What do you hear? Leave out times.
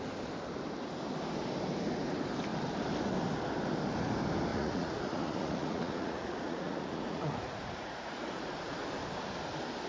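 Ocean surf breaking on a beach, a continuous wash that swells and eases as the waves come in, with wind buffeting the microphone.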